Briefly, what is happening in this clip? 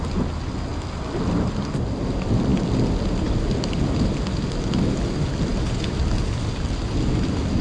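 Thunderstorm: steady rain with thunder rumbling.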